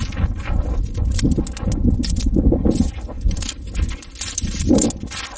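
Footsteps pushing through dense dry brush: bare twigs and branches scraping and snapping in irregular crackles, over a low rumble.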